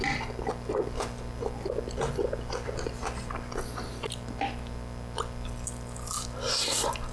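Close-miked chewing of grilled chicken skewer meat (Korean dakkochi): soft, wet mouth clicks and smacks at irregular intervals, with a longer soft rush of noise about six and a half seconds in.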